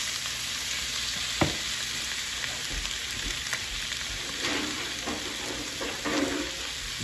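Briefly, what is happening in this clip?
Beef strips sizzling in an electric skillet, a steady hiss of frying, with scrapes and knocks from a utensil turning the meat in the pan several times.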